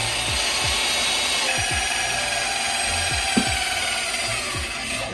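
Large corded Harbor Freight drill boring through the steel winch-mount plate of a bumper, running steadily under load with a whine. Its tone shifts about one and a half seconds in, and it winds down shortly before the end.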